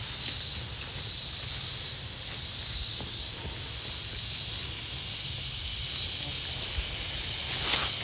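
Cicadas buzzing in a high, hissing chorus that swells and fades in waves every second or so. A few footsteps through grass near the end.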